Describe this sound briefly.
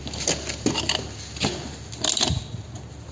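Metal hand tools clinking and clicking against the casing of a BMW ZF five-speed gearbox, as a spanner and ratchet work a special tool in a shift-detent bore.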